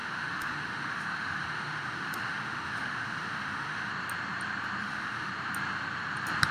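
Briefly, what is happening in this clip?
Low, steady background hiss of room tone and microphone noise.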